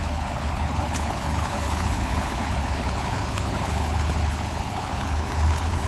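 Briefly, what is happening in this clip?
Car engine running close by as the car creeps across a wet cobbled street: a steady low rumble under a hiss of street noise.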